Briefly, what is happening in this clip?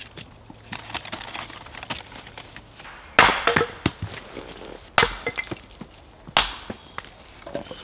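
An axe chopping and splitting firewood on a wooden chopping block.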